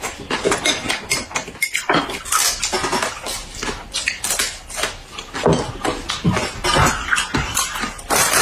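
Eating at a table: irregular clicks of chopsticks against bowls and a plate, mixed with chewing and crunching of raw green onion.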